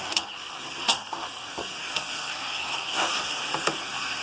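Chopped tomatoes and onions sizzling steadily in hot oil in a steel kadai. A steel spoon clicks and scrapes against the pan a few times.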